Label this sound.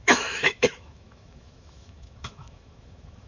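cough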